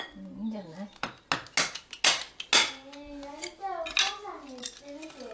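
Kindling being split and handled with a machete at a wood-fired stove: about five sharp wooden knocks over a couple of seconds, the loudest one and a half to two and a half seconds in, and another a little later. A voice talks quietly between them.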